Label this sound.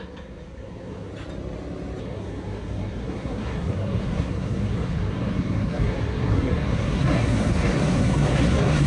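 engine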